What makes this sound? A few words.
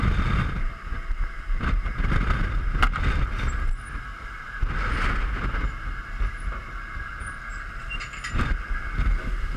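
wind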